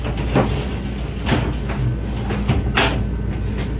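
Sliding glass shower door panels being slid along their track, a low rolling rumble with three light knocks as the panels meet or catch.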